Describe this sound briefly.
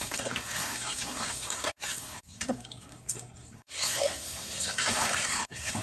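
Kitchen tap running into a stainless steel sink while Breville juicer parts.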